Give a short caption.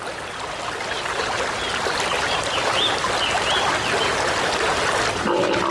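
A Père David's deer stag bellowing.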